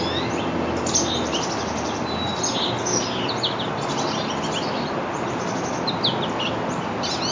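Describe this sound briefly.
Small songbirds chirping.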